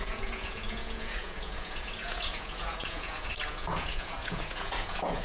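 Pork-blood stew (dinuguan) simmering in a large pot with a scattered, irregular bubbling and popping, over a steady low hum. A few louder knocks come about three and a half and four and a half seconds in.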